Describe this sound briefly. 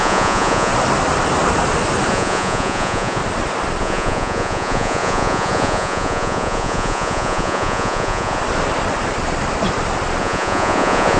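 Heavy sea surf breaking and churning against rocks below a cliff, a loud, steady rushing wash of water.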